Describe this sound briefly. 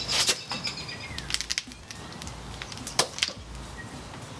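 A new rear shock absorber being handled and fitted onto the motorcycle's rear mount.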